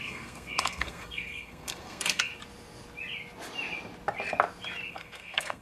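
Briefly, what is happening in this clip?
Light clicks and knocks of plastic and metal as a chainsaw's handle and mounting bolt are fitted by hand.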